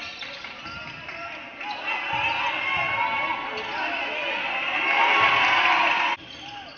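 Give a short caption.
Indoor basketball game sound in a gymnasium: a ball bouncing on the hardwood floor, sneakers squeaking, and players' and spectators' voices ringing in the hall.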